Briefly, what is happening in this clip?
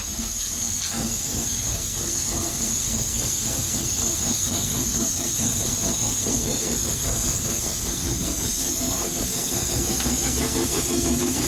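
Sentinel vertical-boiler steam locomotive pulling a train away: a steady high steam hiss over the low rumble of the train on the rails, growing louder as it gets under way.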